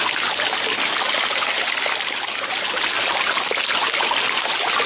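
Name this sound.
running water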